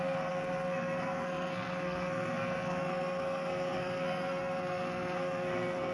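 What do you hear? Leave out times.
Fire-engine turntable ladder running, its truck engine driving the hydraulics as the ladder raises and extends the basket.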